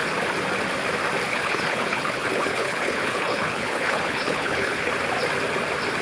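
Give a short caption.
Steady, even rush of running water, with a few faint high ticks now and then.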